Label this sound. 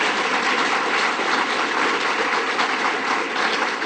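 applause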